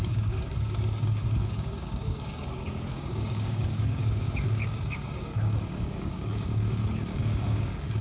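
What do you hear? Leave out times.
Riverside outdoor ambience.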